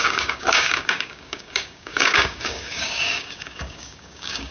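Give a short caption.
A large sheet of origami paper being handled and folded.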